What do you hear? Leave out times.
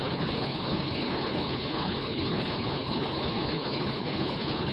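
Helicopter engine and rotors running in level flight, heard from inside the cabin: a loud, unchanging drone with a steady low hum.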